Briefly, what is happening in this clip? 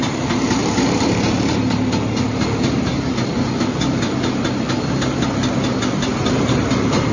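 Vintage snowmobile's two-stroke engine running at a steady idle on its first start of the year.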